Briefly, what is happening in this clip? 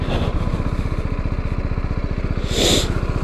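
BMW G310GS's single-cylinder engine ticking over at low revs with a steady, even beat as the bike rolls to a stop.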